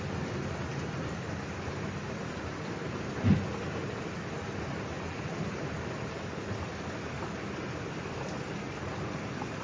Seamless Rain Medium
Another seamless rain sample. This one is a slight bit heavier!
As usual, credit is hugely appreciated but not necessary! Use by anyone for anything!
If you don't..
weather, rain, seamless